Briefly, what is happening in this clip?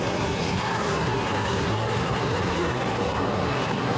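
Scania V8 diesel truck engines idling steadily, a low, even rumble.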